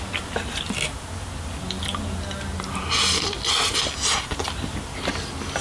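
A person chewing a mouthful of food, with faint wet mouth clicks and two louder noisy bursts about three seconds in.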